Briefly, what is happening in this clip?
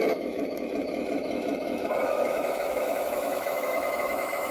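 1:16 RC King Tiger tank with metal tracks and metal gearbox driving over forest ground: a steady mechanical running sound, with the model's onboard sound unit playing simulated engine noise that steps up and down in level as it drives and stops.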